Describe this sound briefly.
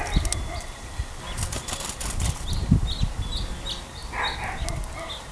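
Small songbirds at a seed feeder chirping in short high calls.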